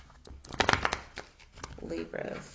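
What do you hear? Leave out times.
Tarot deck being riffle-shuffled on a wooden tabletop.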